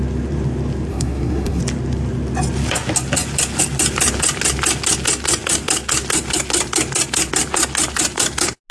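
A steady low hum, then, from about three seconds in, a wire whisk beating a loose egg and fromage blanc batter in a plastic bowl: quick, even strokes, about six a second. The sound cuts out briefly near the end.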